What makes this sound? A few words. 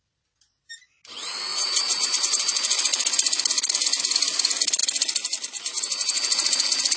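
sewing machine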